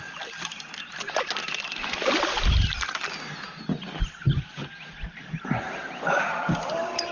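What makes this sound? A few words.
trolling motor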